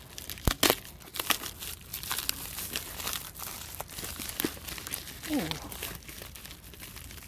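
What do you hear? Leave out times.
Plastic bubble-lined mailer crinkling and rustling as it is torn open and handled, a dense run of irregular crackles.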